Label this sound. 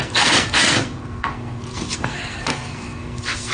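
plastic pipe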